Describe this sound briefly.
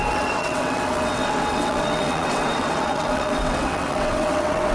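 Express Lift Co. passenger lift running down, a steady rumble under a steady hum.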